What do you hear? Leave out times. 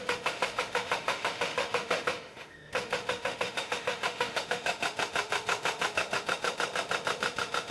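Doosan excavator's hydraulic rock breaker hammering rock.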